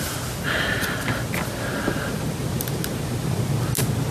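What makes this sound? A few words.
paper handling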